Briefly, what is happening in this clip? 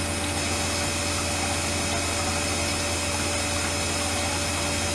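Flow-through ultrasonic cleaning tank running with its water circulated by a pump.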